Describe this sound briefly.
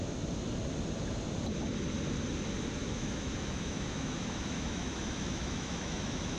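Floodwater in a swollen rainforest stream rushing over a small waterfall.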